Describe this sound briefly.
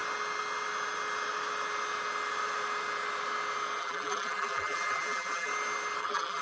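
Mini USB vacuum cleaner's small motor running steadily with a high whine, sucking up debris from a tile floor, with a few faint handling knocks.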